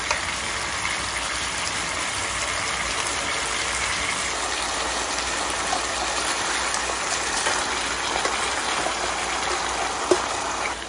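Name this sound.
frying food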